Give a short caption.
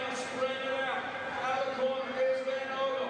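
Race announcer talking without pause over the arena's PA system, calling a BMX race.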